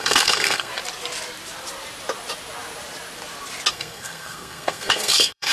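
Boiled eggs and water tipped out of a metal cooking pot into a plastic colander: a splash and a quick clatter of eggs knocking together about half a second in, then a few single knocks and a short splashy burst near the end.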